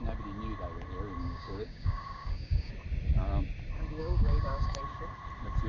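Low, indistinct voices talking over wind rumbling on the microphone, with a single sharp click about five seconds in.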